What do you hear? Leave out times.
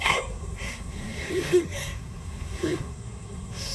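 A woman crying quietly.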